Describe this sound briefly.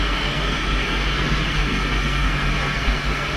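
Electric indoor go-kart running at speed, its motor giving a steady whine over a low rumble.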